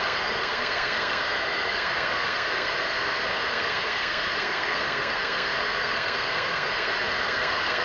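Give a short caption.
Radio static: a steady hiss with faint whistling tones running through it.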